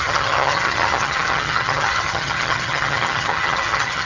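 Hot frying oil sizzling steadily in a pan, with a light crackle.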